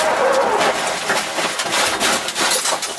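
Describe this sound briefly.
Honda rally car heard from inside the cabin: running and road noise under a clatter of knocks and rattles.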